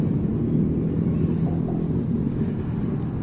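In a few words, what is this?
background rumble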